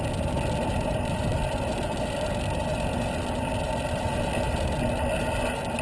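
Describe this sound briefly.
Wind rushing over the microphone of a bicycle-mounted camera.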